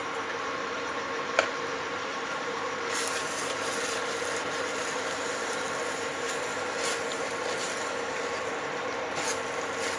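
A silicone spatula stirring and scraping thick pav bhaji around a pan from about three seconds in, over a steady kitchen hum. One sharp click about one and a half seconds in.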